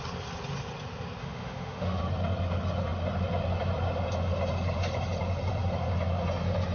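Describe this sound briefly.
Diesel engines of a Case IH sugarcane harvester and a New Holland 3630 tractor towing an infield trailer, running steadily under load with a low hum.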